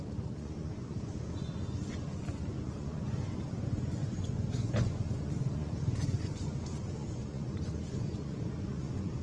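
A steady low rumble of outdoor background noise, with a few faint clicks over it.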